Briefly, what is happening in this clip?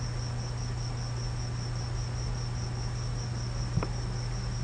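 Steady low hum under a high, evenly pulsing chirp.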